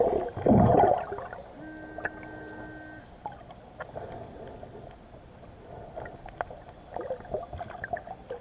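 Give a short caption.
Muffled underwater sound of water sloshing and gurgling around an action camera, broken by several loud knocks and thumps.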